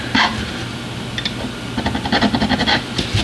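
A small file scraping the ends of newly installed guitar fret wire to dress and bevel them: a few single strokes near the start, then a quick run of short strokes in the second half.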